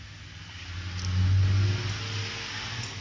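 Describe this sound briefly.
Scattered clicks of a computer mouse and keyboard as an equation is edited.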